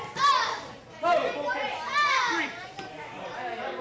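Children's voices shouting: three loud calls, each rising then falling in pitch, about a second apart.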